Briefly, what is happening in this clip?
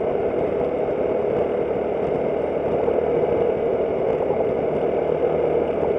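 Aprilia SportCity scooter's engine running at a steady cruise, with road and wind noise, picked up by a dashcam mounted on the bike. The drone holds even throughout, with a few faint ticks.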